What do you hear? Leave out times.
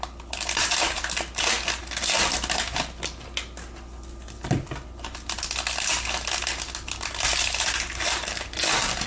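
Cellophane wrappers of Panini Mosaic cello packs crinkling and tearing open, with trading cards clicking and sliding against each other as they are sorted.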